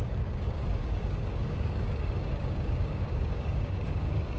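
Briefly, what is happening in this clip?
Engines of vintage farm tractors running steadily as a line of them drives past.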